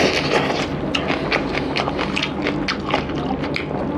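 Close-miked mouth and hand eating sounds: crisp crunching bites of raw spring onion and wet chewing, with the squish of fingers mixing rice and fish curry. A dense crunch near the start, then many short sharp clicks.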